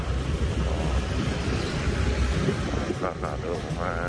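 City street background noise: a steady low rumble with a general hiss, and indistinct voices about three seconds in.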